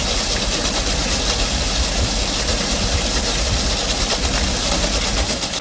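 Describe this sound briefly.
Tractor engines running across several clips cut together. For most of the stretch one engine runs steadily with a dense, rapid chug and much hiss.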